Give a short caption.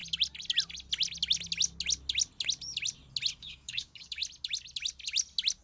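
Bar-winged prinia (ciblek) singing.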